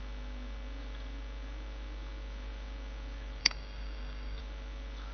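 Steady low electrical mains hum, with one sharp click about three seconds in.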